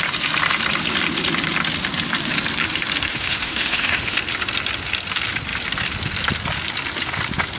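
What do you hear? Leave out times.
Food sizzling and crackling in hot oil in a frying pan.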